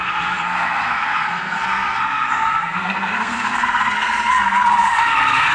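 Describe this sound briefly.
Toyota Chaser JZX100's straight-six engine revving up and falling back again and again as the car drifts, with its tyres squealing throughout.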